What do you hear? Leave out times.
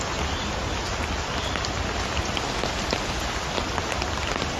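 Steady rain falling.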